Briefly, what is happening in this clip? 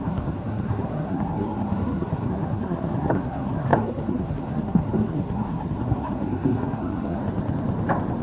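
Indistinct voices over a steady background rumble, from an old audio cassette recording. It is muffled.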